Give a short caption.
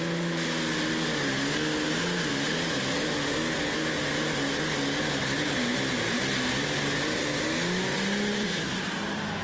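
International Harvester pulling tractor's engine running at a steady speed.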